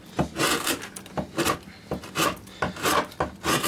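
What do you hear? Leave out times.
A carving gouge cutting into a spruce cello top during rough arching.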